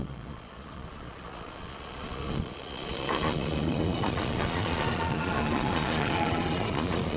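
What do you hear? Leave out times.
A grey-and-yellow electric multiple-unit passenger train passing close, its wheels clattering over the rails.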